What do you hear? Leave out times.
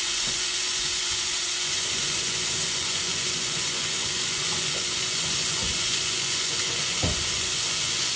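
Ground pork frying in a hot skillet over garlic and ginger.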